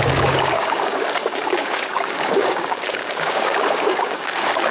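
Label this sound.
outboard motor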